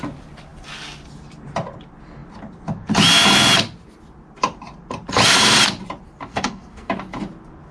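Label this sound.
power drill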